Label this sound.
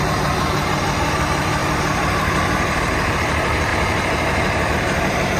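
truck engine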